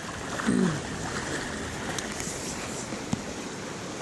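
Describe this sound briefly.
Shallow seawater sloshing and splashing steadily around a man wading and a Rottweiler swimming on a leash.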